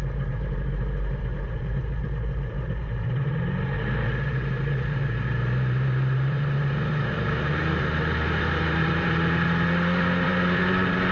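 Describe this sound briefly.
Two-stroke Sea-Doo jet ski engine pulling away from low speed.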